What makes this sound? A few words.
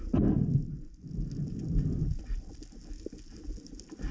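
water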